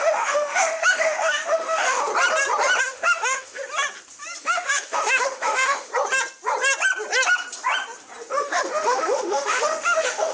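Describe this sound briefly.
A pack of dogs barking and yipping over one another almost without pause as they play.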